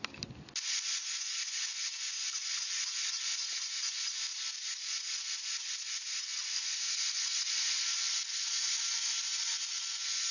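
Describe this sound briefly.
Corded angle grinder running steadily against rusty sheet steel, abrading the rust off to bare metal.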